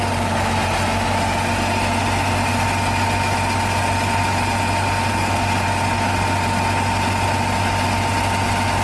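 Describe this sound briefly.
Belle City threshing machine running steadily as wheat bundles are fed into it: a constant mechanical drone with a steady high whine.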